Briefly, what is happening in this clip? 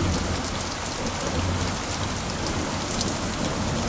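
Steady heavy rain falling on surfaces, with scattered close drop ticks.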